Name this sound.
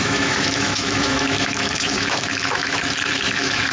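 frying egg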